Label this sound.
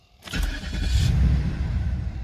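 car engine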